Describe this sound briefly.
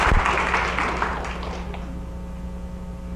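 Audience applauding.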